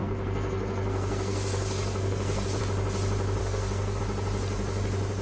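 Steady low mechanical hum of machinery running, with a few faint steady higher tones and a hiss that grows about a second in.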